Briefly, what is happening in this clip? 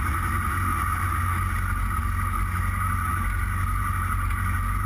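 Yamaha R6's inline-four engine running at low revs as the motorcycle rolls along slowly, heard close from a handlebar-mounted camera.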